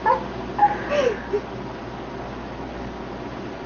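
A few brief, soft vocal sounds as laughter dies away in the first second and a half, then quiet, steady room tone.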